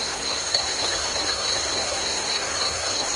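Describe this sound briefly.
River water flowing steadily, with crickets chirping in a continuous high-pitched pulsing trill above it.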